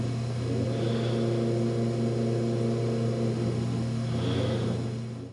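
A low steady droning hum with several held tones above it, cutting off abruptly near the end.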